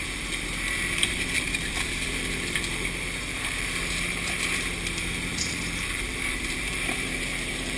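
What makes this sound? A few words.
boat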